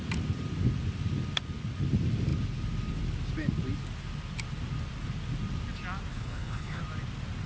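Wind noise buffeting the microphone, with a sharp click about one and a half seconds in: a golf club striking the ball on a short chip shot. A few fainter ticks come before and after it.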